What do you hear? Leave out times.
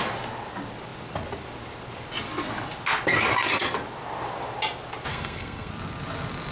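Two short bursts of metal clanking and scraping, the first with a brief ringing tone.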